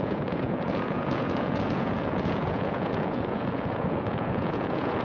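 Fireworks display in a continuous barrage: many shell bursts and crackles overlapping into one unbroken din, with sharp pops throughout.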